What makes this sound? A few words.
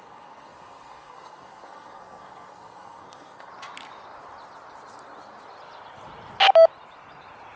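bird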